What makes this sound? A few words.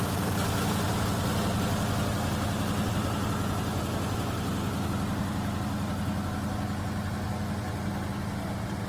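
tractor engine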